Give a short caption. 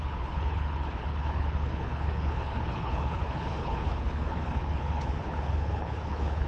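Freight train passing close by.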